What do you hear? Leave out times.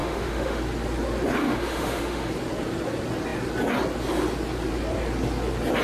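Pencil drawn along a ruler across paper.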